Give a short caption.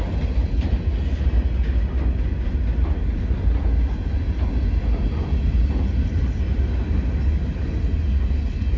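Freight cars of a long mixed train (tank cars, covered hoppers, boxcars) rolling past: a steady low rumble of steel wheels on rail, with faint clicks from the wheels and couplers.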